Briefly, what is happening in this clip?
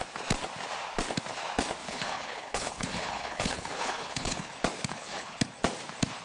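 Red Rhino Dragon Gold 500-gram, 30-shot consumer firework cake firing.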